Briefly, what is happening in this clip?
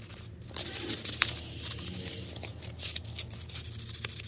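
Fine sandpaper rubbed by hand over a hand plane's wooden knob and tote: stretches of scratchy back-and-forth sanding strokes with short pauses.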